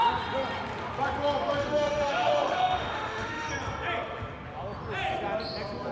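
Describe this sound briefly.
Basketball game in a gym: a basketball bouncing on the hardwood floor amid players' and spectators' voices.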